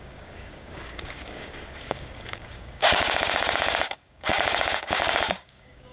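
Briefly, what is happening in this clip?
Airsoft rifle firing on full auto.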